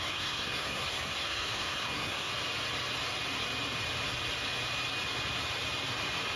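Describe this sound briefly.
Air duct cleaning equipment running: a compressed-air whip blowing inside the duct while a vacuum pulls air through a clear collection box over the vent. The sound is a loud, steady hiss and rush with a thin, high whistle held throughout.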